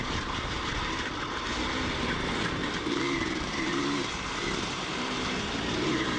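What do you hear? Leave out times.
Motocross bike engine, heard from on board the rider's Husqvarna, revving up and down as the throttle is worked through turns and straights, its pitch rising and falling again and again.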